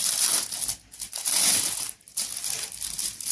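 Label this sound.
plastic wrapping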